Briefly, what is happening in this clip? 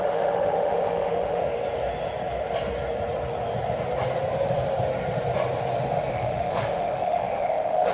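Model train under power: the MTH O-gauge Milwaukee Road Hudson locomotive's Proto-Sound 3.0 steam sound system, with the running noise of the model on the track.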